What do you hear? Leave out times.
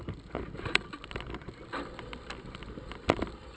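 Mountain bike riding over a narrow dirt trail: a steady rumble of tyres on the ground and wind on the microphone, with scattered rattling knocks from the bike jolting over bumps.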